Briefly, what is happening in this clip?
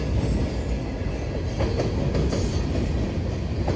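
A mixed freight train's cars (autoracks, covered hoppers and boxcars) rolling steadily past close by. The wheels give a continuous rolling noise with clacking over the rail joints, and now and then a wheel squeal.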